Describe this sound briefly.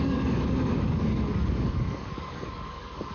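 Mack MRU garbage truck's engine idling.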